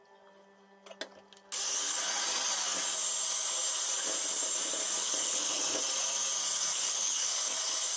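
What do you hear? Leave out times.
Electric hand mixer beating a thick Nutella, flour and egg dough in a glass bowl.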